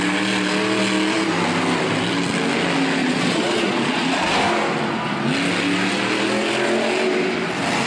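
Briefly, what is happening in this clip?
Monster truck engines running loud, revving up and down again and again as the trucks drive.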